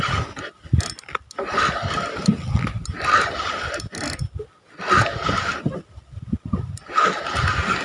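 Spinning reel being cranked against a fish pulling on the bent rod, its gears whirring in uneven spells with short pauses.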